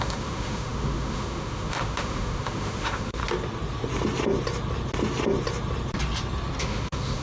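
Scattered small plastic clicks and taps from a video doorbell's case and back plate being handled, with two louder knocks about a second apart near the middle.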